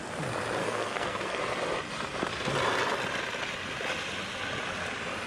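Steady scraping hiss of ice skates gliding over outdoor rink ice, mixed with wind noise on the action camera's microphone.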